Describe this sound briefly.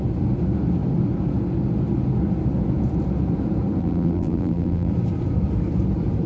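Airliner cabin noise while taxiing: a steady low rumble of the engines heard from inside the passenger cabin.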